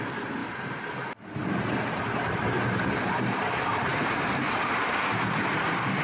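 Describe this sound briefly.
Hornby OO gauge Flying Scotsman model locomotive and coaches running on the track: the steady whirr of the small electric motor and the rumble of wheels on rail.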